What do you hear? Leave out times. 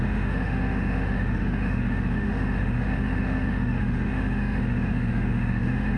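A 305 cubic-inch sprint car V8 with mechanical fuel injection, idling steadily.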